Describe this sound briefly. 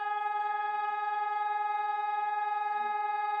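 Outdoor alarm siren sounding the fire-brigade call-out.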